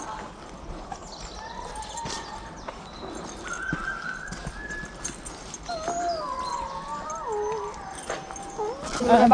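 A child howling like a wolf: three long, drawn-out high calls, the last one wavering.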